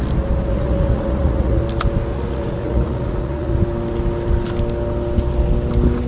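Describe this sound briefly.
Steady low rumble of motor traffic.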